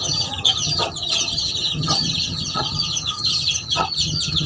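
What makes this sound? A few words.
rooster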